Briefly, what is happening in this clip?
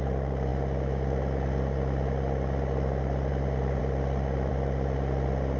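Zetor 10145 tractor's four-cylinder turbo diesel running steadily on the road while pulling an 8 m³ slurry tanker.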